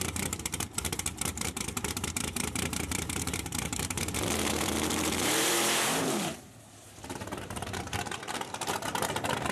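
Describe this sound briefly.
Big-block V8 of a third-generation Chevrolet Camaro drag car idling with a choppy lope at the starting line.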